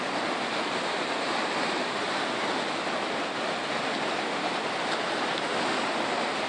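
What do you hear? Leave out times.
A creek in flood after heavy rain, muddy water rushing and churning over its bed in a steady, loud rush.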